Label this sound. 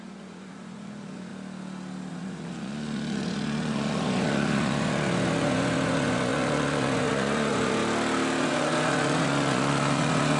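generator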